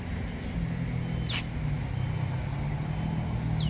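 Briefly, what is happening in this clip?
Steady hum of a motor engine over a low traffic-like rumble.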